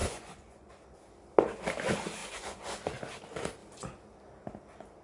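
Cardboard box packaging being handled and pulled apart. A sharp knock comes just after the start and another about a second in, followed by a couple of seconds of rustling and scraping, with a few light clicks near the end.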